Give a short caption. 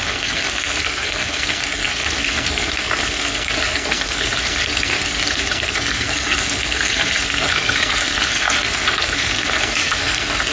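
Kingfish steaks frying in a pan of hot oil.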